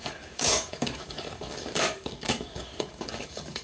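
Hands handling small plastic toy pieces and their packaging: a short rustle about half a second in, a sharp click near two seconds, then a few lighter clicks.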